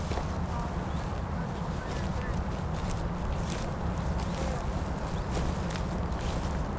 Campolide, Portugal - Passeio Sonoro: Calhau - Serafina
Passeio sonoro entre o Parque do Calhau e o Bairro da Serafina, em Lisboa.
5 November, ~15:00